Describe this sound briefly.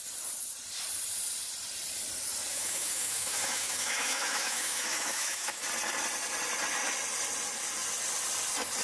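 Air arc (carbon arc) gouging on steel: the arc and compressed-air jet make a loud, steady hiss with crackling as molten metal is blown out.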